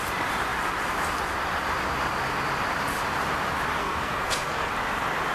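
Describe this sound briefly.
Steady background noise of a busy mainline railway station: a constant rumble and hiss, with a few faint clicks.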